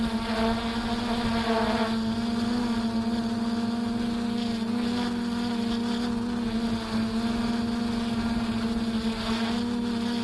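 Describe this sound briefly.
DJI F450 Flamewheel quadcopter's four electric motors and propellers buzzing steadily in flight, heard from the onboard camera on the frame, the pitch wavering up and down.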